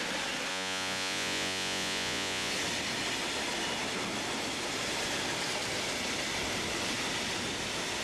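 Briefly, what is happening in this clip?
Freight train of tank wagons rolling past close by at speed, a steady loud rumble of wheels on rail.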